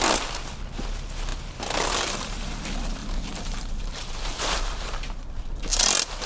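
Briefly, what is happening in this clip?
Repeated strokes of a blade cutting into coconut.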